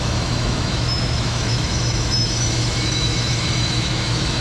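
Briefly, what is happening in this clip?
JR Freight EF210 electric locomotive moving slowly past at close range, with a steady low hum.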